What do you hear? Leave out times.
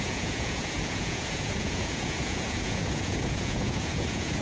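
Steady rush of running water from a forest stream or small waterfall, with wind buffeting the microphone.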